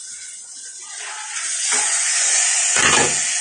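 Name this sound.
frying food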